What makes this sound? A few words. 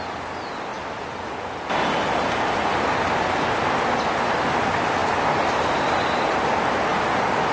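wind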